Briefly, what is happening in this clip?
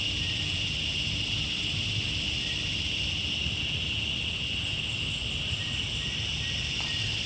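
Insect chorus: a steady, high-pitched drone that runs on without a break.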